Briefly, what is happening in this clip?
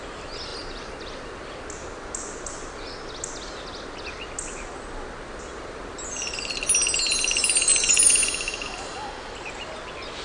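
Woodland bird calls: scattered short, high chirps over a steady background hiss.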